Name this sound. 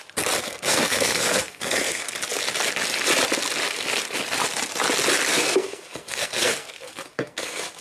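plastic bag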